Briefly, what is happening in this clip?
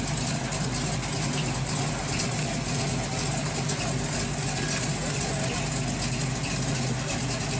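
Classic Chevrolet C10 pickup's engine running at a steady idle through its exhaust.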